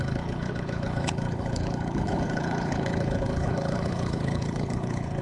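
Boat engine running steadily, with one sharp click about a second in.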